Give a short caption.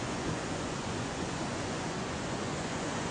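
Loud, steady rushing of the Bad Gastein waterfall, the Gasteiner Ache's white water pouring down in cascades.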